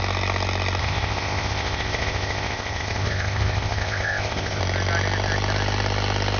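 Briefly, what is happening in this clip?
John Deere tractor's diesel engine running under load while pulling a tine cultivator through ploughed soil. The engine note is steady.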